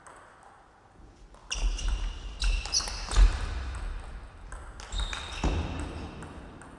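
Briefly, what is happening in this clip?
Table tennis rally: a quick run of ball strikes on bats and table.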